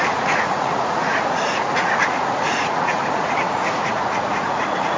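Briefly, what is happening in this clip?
Mallard ducks quacking in short calls over a steady background hiss.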